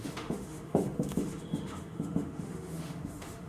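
Marker pen writing on a whiteboard: a run of short strokes and taps, the sharpest ones about half a second in.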